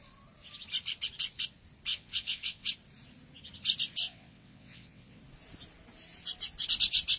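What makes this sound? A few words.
babbler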